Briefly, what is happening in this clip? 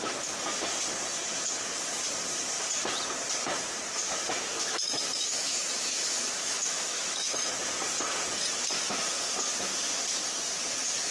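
Train running along the track.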